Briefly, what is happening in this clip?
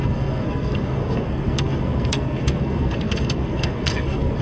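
Steady low hum of a parked vehicle idling, heard from inside the cabin, with scattered small clicks and crinkles throughout.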